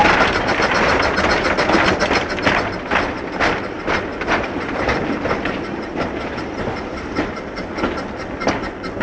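Narrow-gauge slate wagons rolling behind a small steam locomotive, their wheels clicking and knocking over rail joints and points with a loose, irregular clatter. The sound grows gradually quieter.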